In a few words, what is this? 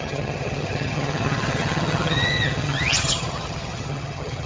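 engine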